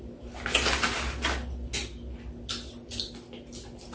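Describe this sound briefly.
A small plastic sauce packet being handled, torn open and squeezed onto French fries: scattered crinkles and clicks.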